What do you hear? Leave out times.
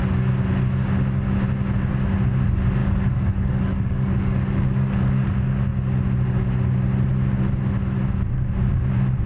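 Vehicle travelling at a steady speed: an even engine drone holding one pitch, over a wide rushing noise.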